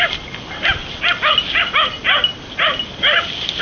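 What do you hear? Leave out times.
Hunting dachshunds barking at a wild boar, baying it in thick cover.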